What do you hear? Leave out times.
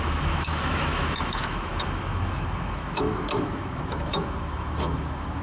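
Irregular sharp metal clicks and clinks as an open-end spanner and an adjustable wrench grip and turn the spindle nut of a wood CNC lathe, tightening a tool onto the spindle. A steady low hum runs beneath.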